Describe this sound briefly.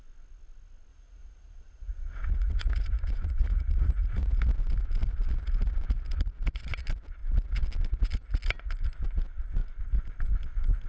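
A dog galloping across grass, heard through a camera strapped to its body: quick thudding footfalls and the camera knocking about over a heavy low rumble.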